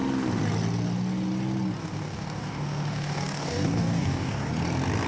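Six-cylinder demolition derby car engines revving hard as the cars push with wheels spinning in the mud. The engine pitch climbs at the start and holds, sags briefly about two seconds in, then climbs again.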